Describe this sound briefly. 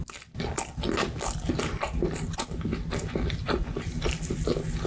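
Close-miked chewing of pizza.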